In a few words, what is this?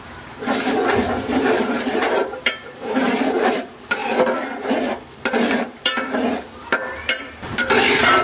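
stirring spoon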